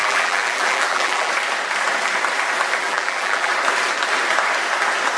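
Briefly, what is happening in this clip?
Audience applauding.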